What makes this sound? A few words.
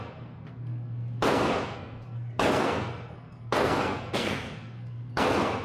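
gunshot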